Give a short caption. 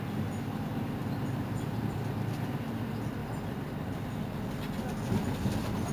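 Mercedes-Benz Citaro C2 city bus running, a loud, steady low rumble of engine and road noise with a few faint rattles.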